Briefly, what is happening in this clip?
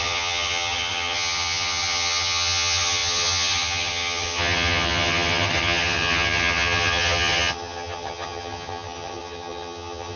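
Electric drill spinning a wooden bat blank as a makeshift lathe, its motor giving a steady hum.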